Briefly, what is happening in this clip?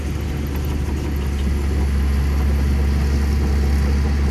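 Heavy diesel earthmoving engine running steadily under load, a low, even drone.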